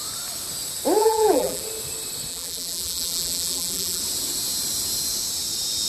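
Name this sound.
owl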